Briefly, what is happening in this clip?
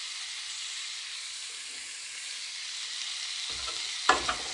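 Zucchini sizzling in a frying pan with a steady hiss.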